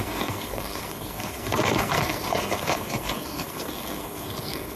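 A few soft hoof and boot knocks about two seconds in, as a rider gets down from his horse, with faint bird chirps.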